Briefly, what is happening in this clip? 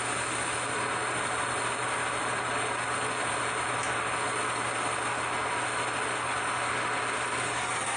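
Handheld gas torch flame burning with a steady hiss as it heats a copper pipe and brace joint for soldering.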